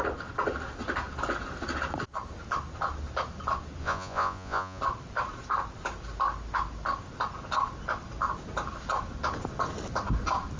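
Imitated hoofbeats for a galloping toy horse: a rhythmic clip-clop of short sharp clicks, about three a second.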